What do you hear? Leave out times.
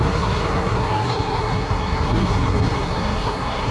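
A motor vehicle's engine running steadily, slowly getting quieter.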